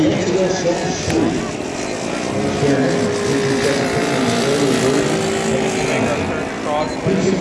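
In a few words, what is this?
model airplane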